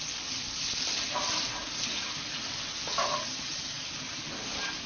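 A piece of butter sizzling and bubbling in hot melted sugar caramel in a cast-iron skillet, with a wooden spatula stirring and scraping through it as a steady hiss.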